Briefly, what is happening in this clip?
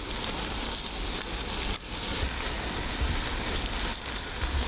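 A wood fire crackling over a steady hiss, with scattered knocks of a knife on a wooden cutting board as garlic is chopped.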